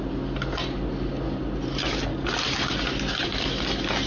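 Paper rustling and crackling as a long folded paper instruction sheet is handled and unfolded, a quick run of crinkles starting about two seconds in, over a low steady hum.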